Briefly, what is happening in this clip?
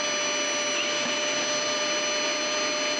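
Handheld cordless mini vacuum (an Opolar 3-in-1 air duster and vacuum) running with a steady high whine as it sucks up drilling debris.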